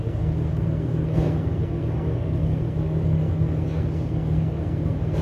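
Steady low hum of a running machine, with faint light clicks about one and a half seconds in and near the end.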